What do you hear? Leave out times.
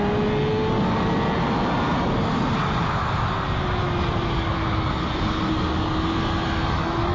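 Kawasaki ZX-6R inline-four sport bike engine running hard at high revs, heard onboard under heavy wind rush.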